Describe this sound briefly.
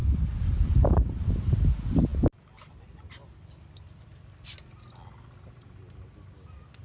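Wind buffeting the microphone over water pouring from an irrigation hose into a ditch.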